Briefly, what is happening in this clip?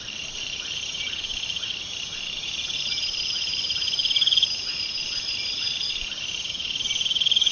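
Night insects trilling.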